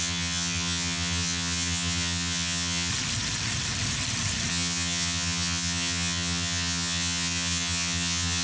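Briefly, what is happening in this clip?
Green beans sizzling steadily in hot fat in a skillet, a crackling frying hiss with scattered tiny pops over a steady low hum.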